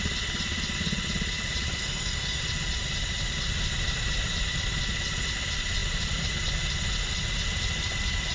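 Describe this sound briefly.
MH-60 Jayhawk helicopter in flight, heard from inside its open cabin door: steady rotor and twin turboshaft engine noise with a constant high whine over a low rumble.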